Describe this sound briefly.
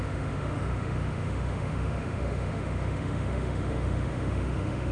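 Heavy diesel engine of earthmoving equipment running steadily.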